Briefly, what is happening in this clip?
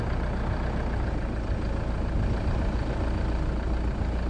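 Vehicle engine starting.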